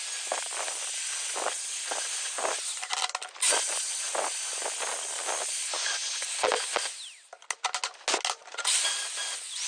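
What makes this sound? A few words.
angle grinder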